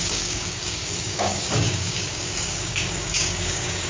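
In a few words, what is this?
frying pan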